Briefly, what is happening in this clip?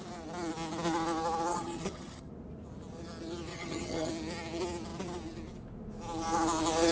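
A fly buzzing in passes.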